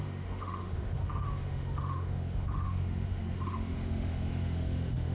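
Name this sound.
motorcycle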